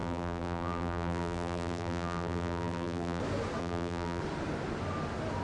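Steady wash of roadside marathon crowd noise: spectators cheering and clapping as runners stream past, with brief higher shouts or whistles now and then.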